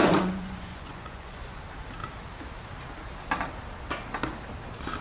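A rustle of handling dies away in the first half second, then a few scattered light clicks and taps as plastic tubing is handled and pushed onto the steam vent of an aluminium pressure cooker lid.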